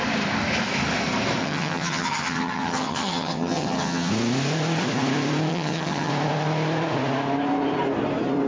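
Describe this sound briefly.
Subaru Impreza WRC rally car's turbocharged flat-four engine at full throttle, its note climbing and dropping back through quick gear changes several times as the car passes.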